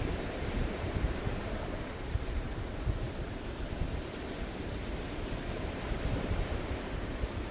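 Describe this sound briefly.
Small lake waves breaking and washing over a boulder shoreline.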